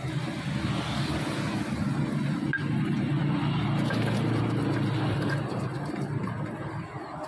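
Stone pestle mashing and scraping rujak sauce in a stone mortar (ulekan on cobek), with a few sharp taps of stone on stone, the clearest about two and a half seconds in. Under it runs the steady low hum of an engine.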